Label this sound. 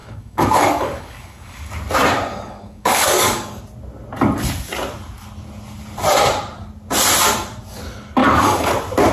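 trowel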